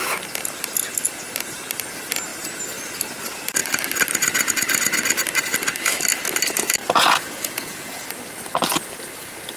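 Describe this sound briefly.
Metal clinks, taps and knocks of small diesel-engine parts and hand tools being handled during a teardown.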